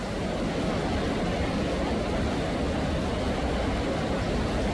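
Heavy rain pouring down: a loud, steady rush of noise with no breaks.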